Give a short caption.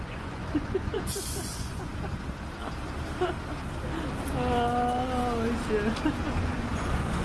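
A minibus's diesel engine idling steadily at a stop.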